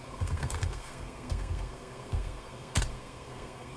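Typing on a computer keyboard: an irregular run of key clicks, with one sharper key strike about three seconds in.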